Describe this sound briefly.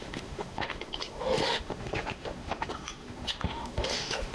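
Close-miked eating: wet chewing and lip-smacking of soft flat noodles and rice cakes in sauce.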